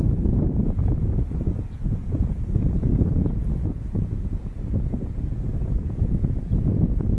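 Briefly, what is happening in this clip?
Wind buffeting the microphone in gusts, a heavy low rumble that eases briefly a few times.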